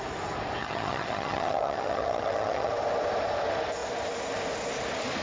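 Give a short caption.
Passenger train running along the platform, the coaches' wheels and rails giving a loud rushing noise with brief squeals.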